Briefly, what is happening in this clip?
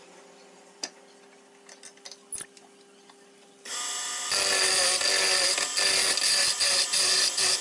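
Hand turning chisel cutting a large hardwood blank spinning on a wood lathe: a loud, rapid rattling scrape over the steady hum of the lathe.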